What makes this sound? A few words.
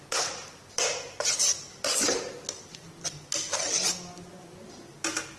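spoon stirring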